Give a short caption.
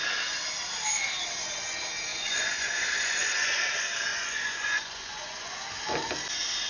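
Band saw cutting through a wooden board along a marked line: a steady high hiss from the blade, with squealing tones that come and go as the board is fed and turned.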